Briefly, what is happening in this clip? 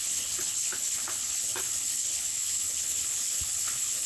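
Chopped onion frying in oil in a non-stick frying pan: a steady sizzle, stirred with a spatula, with a few light scrapes and taps.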